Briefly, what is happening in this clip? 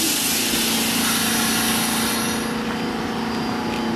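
R46 subway train pulling into the station: its wheels clack over the rail joints in a fast, uneven rhythm as the cars run past.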